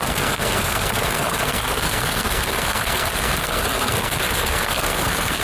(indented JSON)
{
  "title": "haan, neuer markt, stadtbrunnen",
  "description": "wassergeräusche des intervallgesteuerten stadtbrunnens, leichte wind und verkehrsgeräusche\n- soundmap nrw\nproject: social ambiences/ listen to the people - in & outdoor nearfield recordings",
  "latitude": "51.19",
  "longitude": "7.01",
  "altitude": "161",
  "timezone": "GMT+1"
}